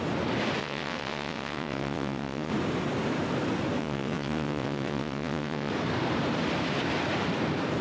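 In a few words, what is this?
wind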